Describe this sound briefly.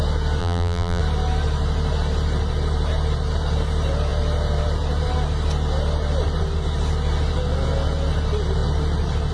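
Mercedes-Benz tipper truck's diesel engine running steadily with a deep, even rumble while it powers the hydraulics raising the dump body.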